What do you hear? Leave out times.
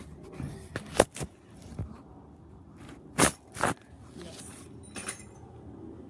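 Handling noise from a phone being carried and set down.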